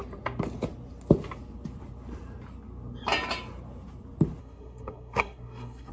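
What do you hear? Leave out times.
Red steel hydraulic floor jack being wheeled across a concrete garage floor and set under a car, rattling and clanking in irregular bursts.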